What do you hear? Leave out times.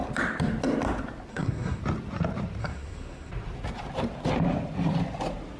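Screwdriver working on the rusty screws and plastic housing of an old electric fan during disassembly, with irregular knocks, clicks and scraping as the parts are handled.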